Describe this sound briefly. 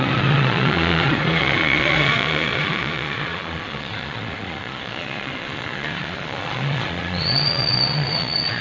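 A motor vehicle passing in the street.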